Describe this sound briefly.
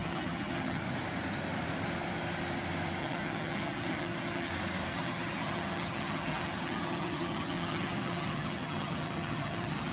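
Maxxi Bimo Evo Xtreme rice combine harvester running steadily while harvesting: its engine and cutting and threshing machinery working under load.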